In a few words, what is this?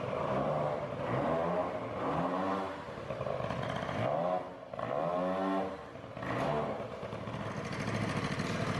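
moped engine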